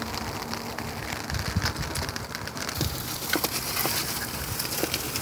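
Handling noise: fingers rubbing against the phone's microphone, with dry nest grass rustling and crackling in short, scattered clicks.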